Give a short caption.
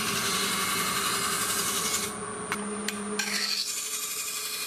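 Homemade 20-inch MDF sanding disc on a wood lathe spinning while wood is pressed against the abrasive: a steady rasping of sanding over a low motor hum.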